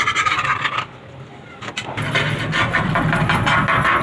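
Metal spoon scraping across an iron tawa in two spells, a short one at the start and a longer one of rough strokes from about two seconds in.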